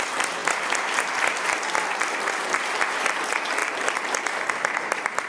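Congregation applauding, a dense spell of many hands clapping that cuts off at the very end.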